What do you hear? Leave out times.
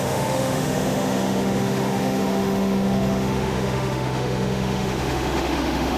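Diesel engine of a loaded sand barge running as the barge passes close by, its pitch shifting now and then, over the churn of its propeller wash.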